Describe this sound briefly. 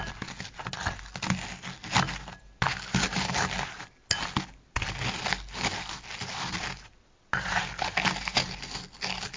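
The plastic wrapper of a roll of Dr. You Diget digestive biscuits crinkling and tearing open in a few separate bursts.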